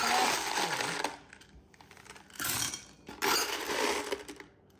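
Peanut butter M&M's poured into a glass mixing bowl, the hard-shelled candies clattering onto the flour and chocolate chips in three separate pours, the longest near the end.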